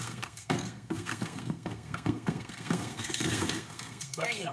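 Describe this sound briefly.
Rummaging through a cardboard box: rustling plastic bags and packing, with repeated knocks and clatters as items are moved and handled.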